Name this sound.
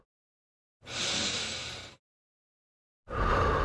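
breathing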